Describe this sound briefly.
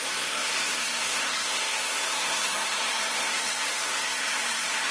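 Bosch jigsaw with a PMMA blade running steadily at speed setting 5, cutting through a plastic sheet.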